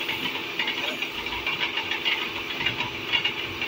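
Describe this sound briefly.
Steady hiss of compressed air from a gravity-feed paint spray gun.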